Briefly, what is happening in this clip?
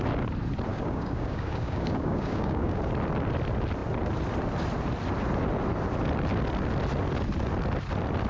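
Downhill mountain bike ridden fast over a rocky dirt trail, heard from a helmet-mounted microphone: steady wind buffeting with constant rattles and knocks from tyres and bike.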